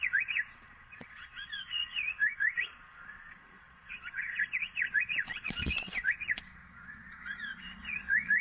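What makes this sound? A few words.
bird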